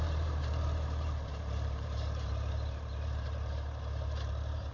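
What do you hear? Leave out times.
Sonalika tractor's diesel engine running steadily under load as it pulls a disc harrow through dry soil.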